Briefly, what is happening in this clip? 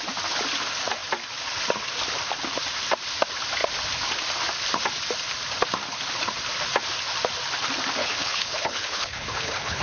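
Diced meat and vegetables sizzling steadily in a hot non-stick wok, stirred with a wooden spatula.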